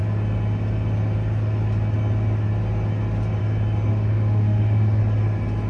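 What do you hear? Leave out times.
A John Deere tractor's diesel engine running steadily while it pulls a fertilizer spreader, heard from inside the cab.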